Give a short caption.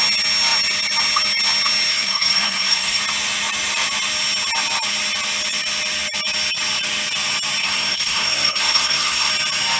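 Small pipe-crawling robot's electric drive motors whirring steadily, with a thin high whine over a low hum.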